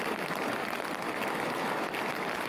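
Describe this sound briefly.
Steady patter of rain: a dense, even crackle of many small drops.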